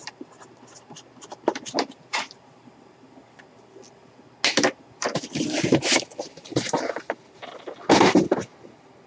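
A cardboard box being handled and opened on a table: scratching and light clicks at first, then louder rustling and scraping of cardboard from about four seconds in, with the loudest burst near the end.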